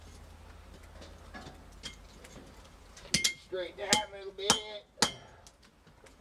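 Hand hammer striking a railroad spike knife blank on an anvil: four blows about half a second apart, starting about three seconds in, each with a ringing clang.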